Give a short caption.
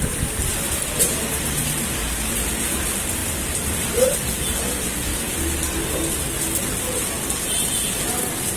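Heavy rain pouring steadily, an even hiss.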